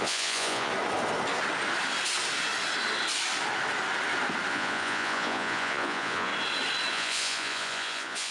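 Log debarker running as a log is fed through it, its five toothed arms peeling off the bark: a steady mechanical clatter and rumble with a few sharp bangs.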